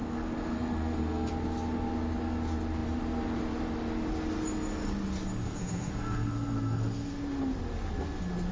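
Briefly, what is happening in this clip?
Leyland Olympian double-decker bus's diesel engine and drivetrain running at a steady cruise, heard from inside the cabin, with a steady whine over a low rumble.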